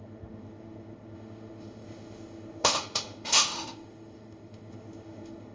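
Metal skewer clattering twice against a steel tray, about two and a half seconds in, over a steady low hum.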